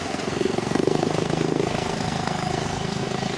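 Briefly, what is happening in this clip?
Small Honda outboard motor running steadily under way.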